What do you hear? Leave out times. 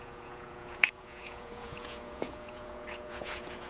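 Handling noise from a handheld camera: scratching, rubbing and a few clicks.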